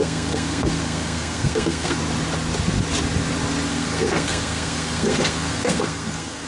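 Scattered knocks and clicks as a fuel funnel in a chainsaw's tank filler is handled, over a steady low hum.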